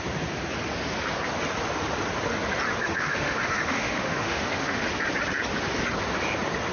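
Ducks quacking, many short calls overlapping, getting busier about two and a half seconds in, as the birds crowd in to be fed.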